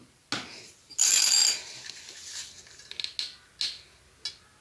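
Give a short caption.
Light clicks and taps of small crystal stones and a hot glue gun being handled on a mirror.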